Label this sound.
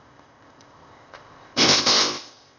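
impact wrench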